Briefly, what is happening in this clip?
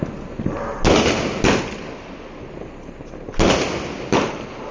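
A 240-shot aerial firework cake firing, its shells bursting overhead in sharp bangs.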